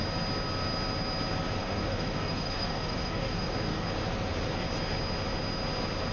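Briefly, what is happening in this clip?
Helicopter in level flight heard from inside the cabin: a loud, steady drone of engine and rotor, with a few faint steady whining tones above it.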